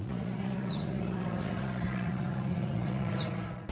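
Two short, falling bird calls, about two and a half seconds apart, over a steady low hum; the sound cuts off just before the end.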